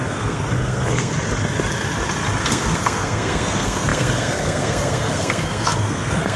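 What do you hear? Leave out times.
23-90 Baker steam traction engine running under load, belted to a Baker fan: a steady low roar with a few faint clicks over it.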